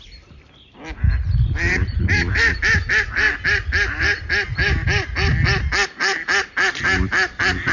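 Live decoy hen duck quacking in a long, rapid, even series of about three or four quacks a second, starting about a second in: the decoy calling for a drake.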